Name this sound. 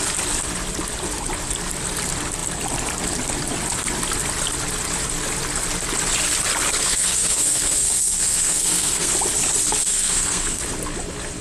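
pool cleaner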